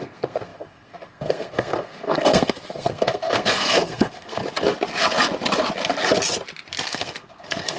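A cardboard trading-card blaster box being torn open and the foil card packs inside pulled out: a run of cardboard scraping, tearing and pack rustling, with a sharp click about four seconds in.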